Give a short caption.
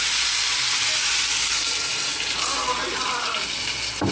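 Marinated chicken liver sizzling in oil in a stainless steel pot as a metal spoon stirs it. The spoon clinks against the pot now and then.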